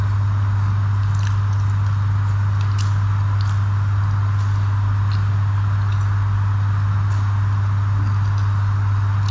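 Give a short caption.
A person chewing a mouthful of rice and fish curry.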